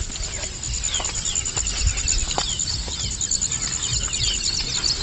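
Birds chirping in short falling calls over a fast, even, high-pitched ticking, with a low rumble underneath.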